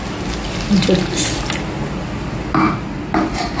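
Wet ground coconut paste being tipped and scraped from a mixer-grinder jar into a frying pan, with two sharp knocks against the pan in the last second and a half.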